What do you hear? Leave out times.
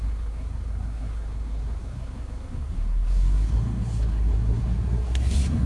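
Level crossing warning bell ringing steadily with a quick ticking beat over a low rumble of road traffic.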